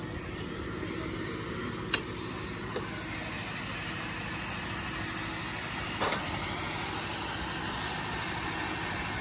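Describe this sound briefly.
Rebar bending machine's electric motor and gearbox running with a steady hum, with a few sharp clicks and knocks.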